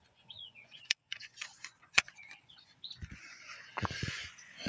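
Small bird chirps and a few sharp clicks in the first half, then a louder rustle of handling noise on the microphone near the end.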